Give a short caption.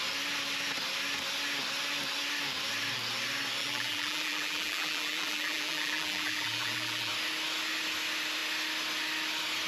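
Electric hoof-trimming grinder running steadily, grinding on a cow's claw.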